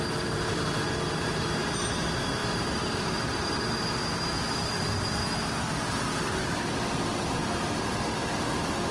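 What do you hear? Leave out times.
1998 Haas VF-4 CNC vertical machining center running with flood coolant spraying inside its closed enclosure: a steady hiss of coolant over machine hum.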